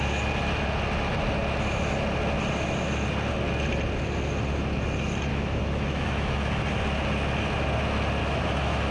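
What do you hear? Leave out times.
Tractor engine with a roadside mower running, a loud steady drone that hardly changes.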